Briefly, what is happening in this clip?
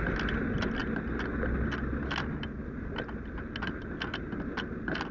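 A fire engine's diesel engine runs steadily behind, growing fainter as the wearer moves off. Over it, metal turnout gear and equipment jingles and clinks in irregular short clicks with the walking steps.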